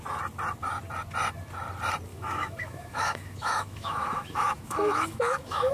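Muscovy ducks giving a run of short breathy calls, about three a second.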